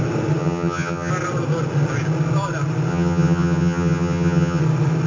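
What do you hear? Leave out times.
A steady, low vehicle engine drone at constant speed throughout, with people talking and a short laugh over it.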